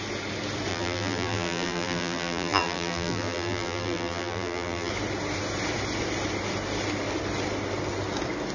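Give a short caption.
Sugar and water heating in a pan on a gas stove while being stirred into syrup: a steady simmering hiss with a low hum and a few light knocks against the pan.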